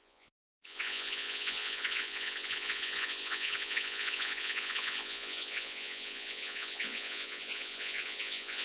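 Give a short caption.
Food frying in hot oil in a pan on the stove: a steady crackling sizzle.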